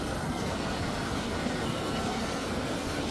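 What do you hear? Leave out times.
Heavy hailstorm: hailstones and rain pelting down, a loud, steady rushing noise with no let-up.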